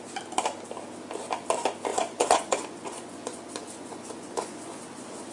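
Twist-off lid being put on and screwed down onto a filled glass honey jar: a run of faint small clicks and scrapes from about half a second to three seconds in, then a few scattered clicks.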